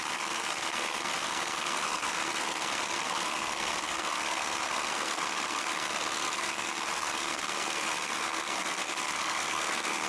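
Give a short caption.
Princess 33 Mk 1's port inboard engine started from cold at the button.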